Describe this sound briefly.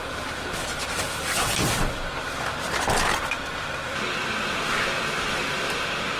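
Gear being handled and stowed inside a camper van: scattered knocks, clicks and rustles of fabric bags and organizer pouches, with a steady low hum underneath.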